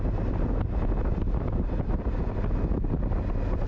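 Steady wind rush over a helmet-mounted action camera on a moving motorcycle, with the low drone of the bike and road underneath.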